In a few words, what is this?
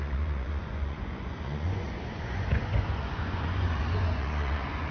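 traffic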